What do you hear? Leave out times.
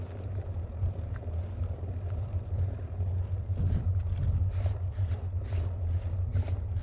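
Wind rumbling on a cycling action camera's microphone as the bike rolls along a paved road, with tyre noise underneath.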